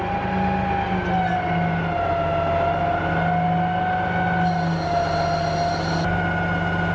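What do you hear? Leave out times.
Farm machinery engines running, changing abruptly several times.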